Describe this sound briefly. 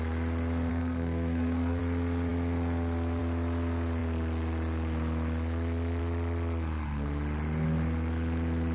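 Heavy diesel engine revved up and held at high revs under load while a stuck, fully loaded lorry is pushed free.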